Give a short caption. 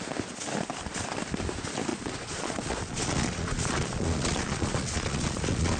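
Horses' hooves crunching in packed snow, a rapid, irregular run of crackling crunches.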